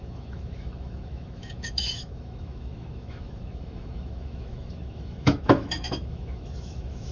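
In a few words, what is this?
fork whisking eggs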